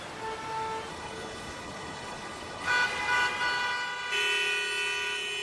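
Heavy street traffic: a steady hum of vehicles with several car horns honking, short toots early on, a louder cluster of horns about two and a half seconds in and one long held horn over the last second and a half.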